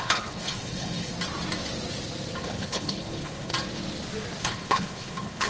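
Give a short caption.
Pad thai noodles stir-frying in a large shallow metal pan: a steady sizzle, with the metal spatula clanking and scraping against the pan in irregular sharp knocks.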